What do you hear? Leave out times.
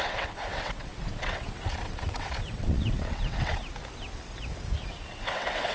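Wind buffeting the microphone in gusts, a low rumble that swells and fades several times.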